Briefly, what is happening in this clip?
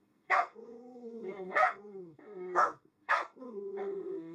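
Miniature poodles barking in alarm at a person and dog passing the house: about six sharp barks.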